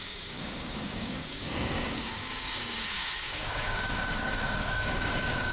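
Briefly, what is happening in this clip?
Gaahleri Mobius airbrush spraying thinned paint at slightly raised pressure: a steady hiss of air and atomised paint.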